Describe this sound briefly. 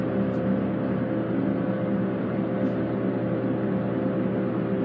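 Schindler MT hydraulic elevator car travelling down, a steady hum made of several held tones over an even whir.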